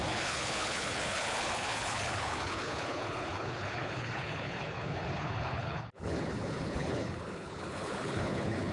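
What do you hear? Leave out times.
Jet engine on a VW split-window pickup running loud: a high turbine whine over a steady roar.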